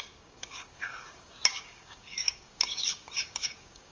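Metal spoon scraping and clinking against a ceramic ramekin while scooping sour cream out into a mixing bowl: a string of short, sharp clicks and scrapes.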